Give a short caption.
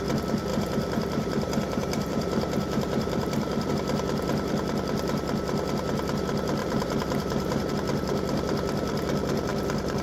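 Baby Lock Visionary embroidery machine running, stitching a satin-stitch border: a fast, even needle rhythm with a steady tone underneath, unbroken throughout.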